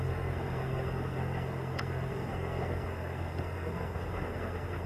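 Low, steady drone of a slow-running 87-series Twilight Express Mizukaze train's diesel engine-generators, the wheel clatter no longer heard as the train comes to a stop. A single sharp click about two seconds in.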